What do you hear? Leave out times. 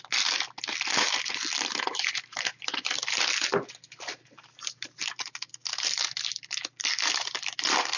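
Foil trading-card packs being torn open and their wrappers crinkled, in irregular bursts, as the cards are handled. A faint steady low hum lies underneath.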